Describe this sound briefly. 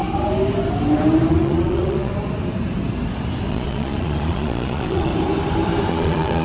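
London Underground 1996 Stock Jubilee line train pulling out of the platform. Its traction motors give a whine that rises in pitch as it accelerates, over a steady low rumble of wheels on rail.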